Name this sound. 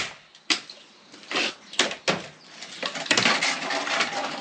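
hammer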